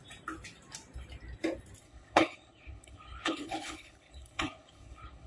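Steel ladle stirring thick masala in a pressure cooker pot, with scattered light clinks and scrapes of metal on metal and a few sharper knocks against the pot about two seconds in.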